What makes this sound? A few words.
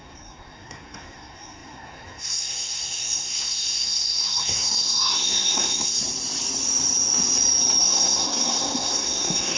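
train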